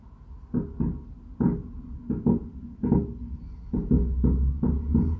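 Distant fireworks bursting: an irregular run of muffled booms, starting about half a second in and coming faster, over a low rumble that thickens in the second half.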